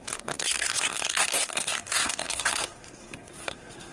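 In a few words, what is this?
foil wrapper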